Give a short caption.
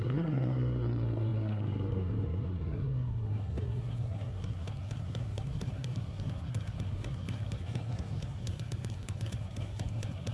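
Harley-Davidson Sportster 1200 Roadster's air-cooled V-twin coming off the throttle.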